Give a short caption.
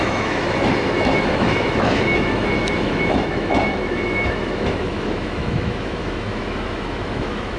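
Diesel multiple units running through a station.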